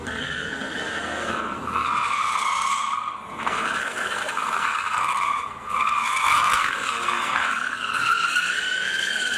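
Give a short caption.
Car tyres squealing as a car spins donuts and drifts.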